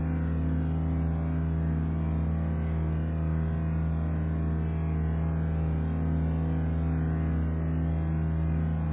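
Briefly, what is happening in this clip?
Diesel engine of paving machinery running steadily at one constant pitch.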